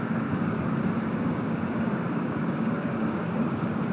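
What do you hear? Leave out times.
Road traffic.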